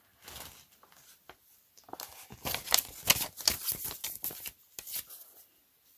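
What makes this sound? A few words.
packaging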